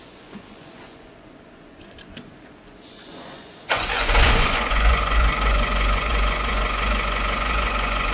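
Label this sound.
truck engine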